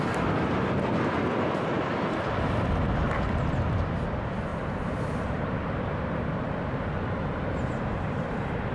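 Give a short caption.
Regional electric multiple unit approaching and passing on a tight curve.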